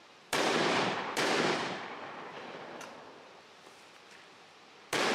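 Shots from a 12-gauge Stoeger Coach Gun side-by-side shotgun: two sharp reports about a second apart, then two more close together near the end, each trailing off in a long echo.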